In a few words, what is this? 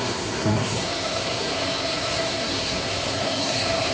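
table saw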